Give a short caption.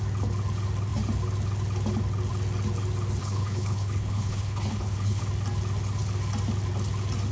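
Diced raw potato frying in oil in a non-stick pan: a steady sizzle.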